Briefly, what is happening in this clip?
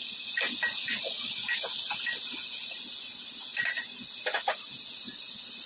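Hot oil in an aluminium pressure cooker crackling and popping.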